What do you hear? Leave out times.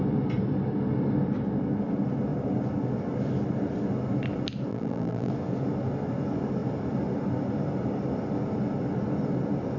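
A blacksmith's forge running with a steady, unbroken roar.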